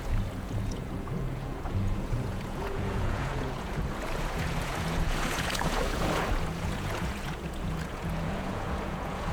Xiyu Township, Penghu County - next to Fishing port
at the beach, next to Fishing port
Zoom H6 +Rode NT4
22 October 2014, 13:52